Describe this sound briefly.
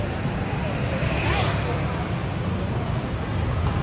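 Street traffic: motor scooters and cars running along the road under a steady low rumble.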